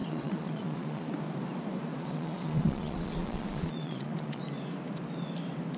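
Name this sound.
animal chirp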